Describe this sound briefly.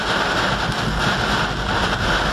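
Torrential wind-driven rain pelting a car's windshield and body, heard from inside the cabin as a steady, dense hiss and drumming.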